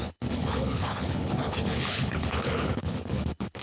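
Pen scratching on paper in a few short strokes, drawing a box around a written answer.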